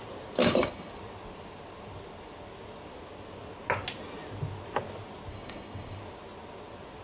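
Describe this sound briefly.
Small plastic toy kitchen pieces handled by hand: a few light clicks and taps as a tiny bowl, spatula and baking tray are moved.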